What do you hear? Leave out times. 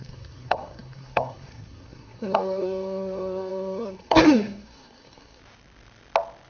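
Lichess chess-move sounds.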